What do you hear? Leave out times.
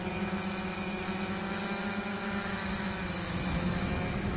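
DJI Flamewheel F550 hexacopter's motors and propellers buzzing steadily, heard from a camera mounted on the aircraft.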